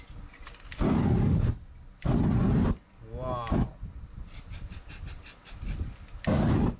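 Aerosol spray-paint can let off in three short hissing bursts, each under a second, the second and third a few seconds apart. Flames are flared over the wet painting, with a couple of sharp clicks between the bursts.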